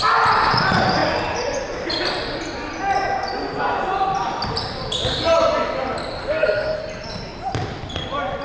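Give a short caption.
Basketball game sounds on a hardwood gym court: the ball being dribbled, sneakers squeaking, and indistinct shouting voices from players and spectators.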